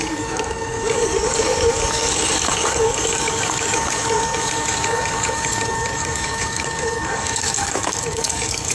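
Axial SCX10 RC crawler's electric motor and gears whining steadily as it wades through shallow water, with splashing and a few sharp clacks, the loudest about seven and a half seconds in.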